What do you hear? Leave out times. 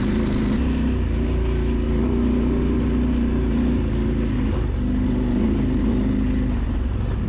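Adventure motorcycle engine running steadily as the bike rides an off-road trail, its pitch shifting slightly with the throttle.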